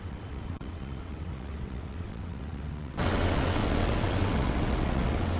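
Diesel engine of a hydraulic excavator running steadily, faint at first with a low hum; about three seconds in it jumps louder and rougher, heard close up.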